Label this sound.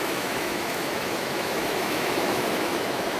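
wind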